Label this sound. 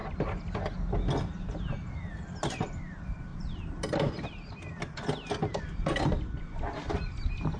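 handled tools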